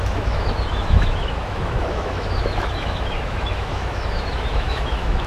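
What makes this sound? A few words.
bird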